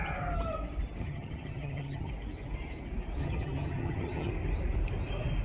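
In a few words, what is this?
rooster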